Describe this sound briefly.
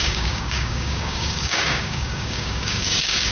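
Bubble wrap and plastic film rustling and crinkling as a car spoiler is unwrapped by hand.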